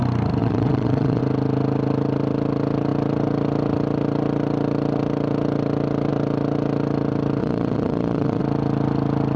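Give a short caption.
Husqvarna 701's single-cylinder engine running at a steady cruise through a Wings aftermarket exhaust with a large dB killer.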